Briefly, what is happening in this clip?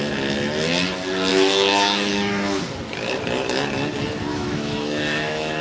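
Large-scale radio-controlled Yak 55's 100cc two-stroke gas engine running through aerobatics, its pitch swinging up and down with the throttle and the passes.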